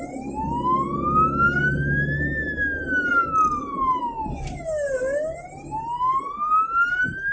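Ambulance siren on a slow wail, its pitch rising for nearly three seconds and falling back for about as long, twice over, heard from inside the ambulance's cab over its engine and road noise.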